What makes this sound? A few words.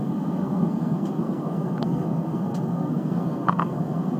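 airliner cabin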